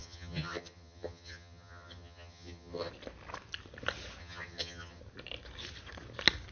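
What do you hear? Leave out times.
Close-miked chewing and mouth sounds of a person eating from a spoon: quiet, with many short wet clicks and smacks scattered throughout.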